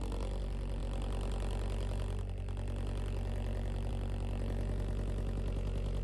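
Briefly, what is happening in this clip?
Subwoofer playing a loud, steady low bass tone with a buzzing edge, driving a plastic dish of oobleck on its cone.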